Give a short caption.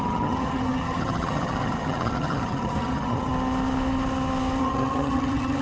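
Sport bike engine running at highway cruising speed.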